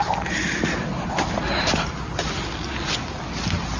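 Footsteps and light scuffs on a concrete slab: a scatter of short, irregular ticks over a low steady outdoor background.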